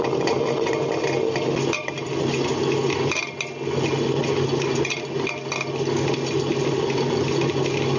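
Half-size stone nut butter grinder running just after switch-on: a steady motor hum under a gritty, rattling rasp as the grinding stones roll over the stone bed and crush ground raw sunflower seeds being poured in slowly, with scattered light clicks.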